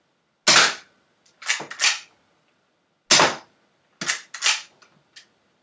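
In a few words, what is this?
BB gun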